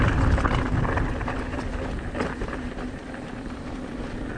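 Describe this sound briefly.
Canyon Torque AL mountain bike ridden fast down a dirt and stone downhill trail: tyres rumbling and crunching over the ground, with constant clattering and rattling from the bike over bumps and rocks.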